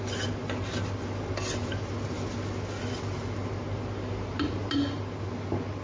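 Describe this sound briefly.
A spoon knocking and scraping against a cooking pot, in scattered short clinks.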